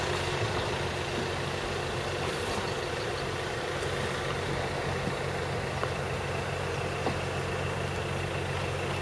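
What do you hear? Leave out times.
Vehicle engine running steadily at low revs: an even, unchanging low hum.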